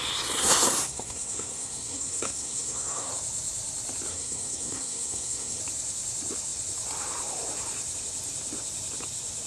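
Steady high-pitched buzzing chorus of summer insects, pulsing rapidly, with a brief loud rustle about half a second in.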